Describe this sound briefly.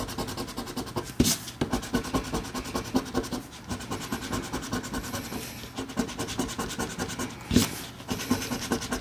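A scratch-off lottery ticket being scratched, its coating scraped away in rapid, even strokes, with three louder clicks along the way.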